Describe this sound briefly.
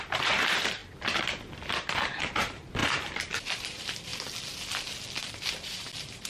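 Scissors snipping through a plastic mailer bag, with the bag crinkling loudly.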